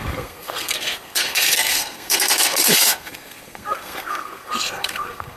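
Light metallic clinking and rattling of an electric-fence gate handle and wire being unhooked, loudest a little past halfway. Near the end come a few short chirping calls.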